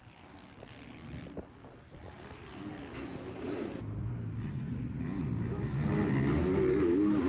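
Motocross race bikes running on the track: faint at first, then engines coming close and getting much louder, their pitch rising and falling as the riders work the throttle, loudest near the end.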